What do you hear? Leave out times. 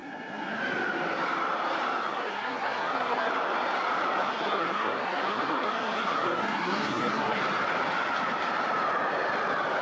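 Container freight train passing close by: the sound builds as it approaches.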